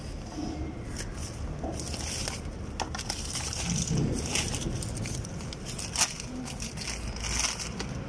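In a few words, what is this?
plastic packaging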